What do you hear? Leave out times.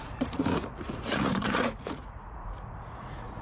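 Plastic food containers and a chilly bin's lid being handled.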